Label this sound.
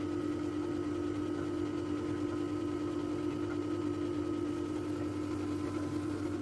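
air conditioner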